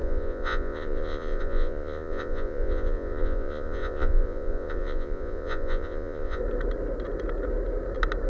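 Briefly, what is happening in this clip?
Steady wind and road noise from riding a bicycle, picked up by an SJ4000 action camera mounted on the bike, with a low rumble and many small, irregular clicks and rattles from the camera and bike over the road.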